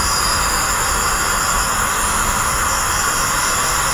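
Steady hiss of the recording's background noise, with faint steady high-pitched tones and a low hum underneath; nothing else happens.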